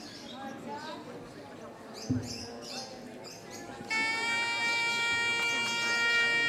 R. Maestro Artur Salguinha, Ançã, Portugal - 25 de Abril commemorations in Ançã
Comemorations of the Carnation Revolution/25 de abril in the town of Ançã, Cantanhede.
A group of children, locals, and town officials sing "Grandola Vila Morena" by Jose Afonso - one of the songs broadcasted as a military signal for the revolution.